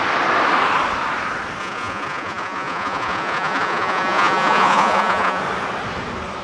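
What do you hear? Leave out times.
Boeing 787-9's twin turbofan engines at climb-out thrust.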